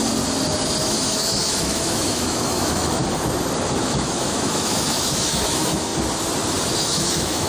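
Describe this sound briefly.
Hanshin 8000 series six-car electric train pulling out of a station and accelerating past.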